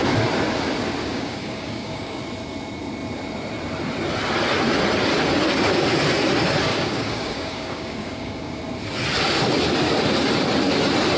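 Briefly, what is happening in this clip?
Small sea waves breaking and washing up a sandy beach.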